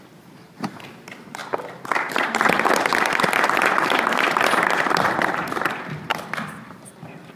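Small audience applauding: scattered claps that swell into full applause about two seconds in, then fade out over the next few seconds to a few last claps.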